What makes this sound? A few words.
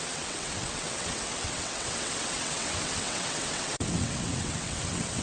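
hiss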